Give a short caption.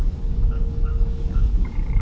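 Frogs croaking.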